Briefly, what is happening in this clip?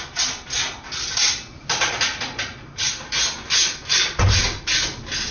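Bolts on the steel base of a freestanding pull-up bar being tightened with a hand wrench.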